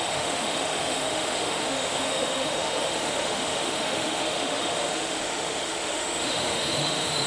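Automatic brush satin-finishing machine running with a steady mechanical rushing noise. Its brush head travels across clear of the workpiece. Near the end a sudden louder rush with a low hum cuts in.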